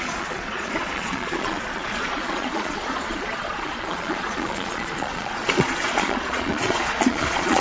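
Shallow rocky creek trickling steadily over stones, with a few small splashes in the water in the last few seconds as dogs wade in it.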